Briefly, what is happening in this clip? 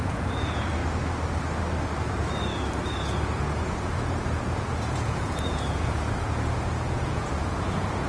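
Outdoor ambience.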